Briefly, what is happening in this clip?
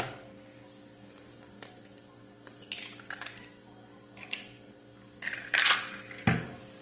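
An egg being cracked into a glass bowl.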